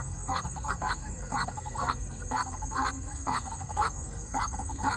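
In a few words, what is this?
waterhen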